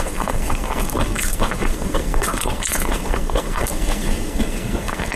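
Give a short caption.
Close-miked eating of shell-on prawns: biting, crunching and chewing, with many small crackling clicks and a few louder crunches.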